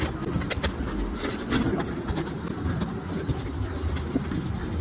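Handling noise from a plastic toy tool box and its cardboard box: a few short knocks and clicks over a low steady rumble.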